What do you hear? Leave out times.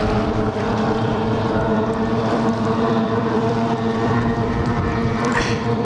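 Racing hydroplanes' two-stroke outboard engines running flat out in a heat, several engines at once making a steady, layered engine note.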